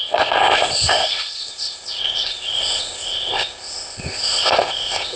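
Insects in the grass buzzing in a steady high-pitched drone that swells and fades every second or two, with a few short high chirps over it. A sharp click sounds about four and a half seconds in.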